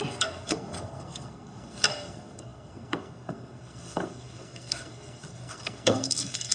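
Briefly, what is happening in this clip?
Scattered metallic clicks and clinks as the last fastener is undone and the metal cover plate over the fuel injector is worked loose and lifted off the intake manifold.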